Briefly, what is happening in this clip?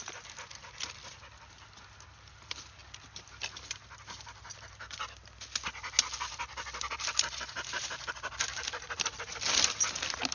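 Kars shepherd dog panting as it goes at a hollow tree trunk.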